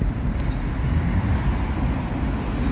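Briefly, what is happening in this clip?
Steady road traffic noise with a low rumble.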